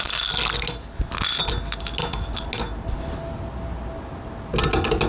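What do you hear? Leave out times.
Wire whisk stirring a liquid mixture in a glass Pyrex measuring cup.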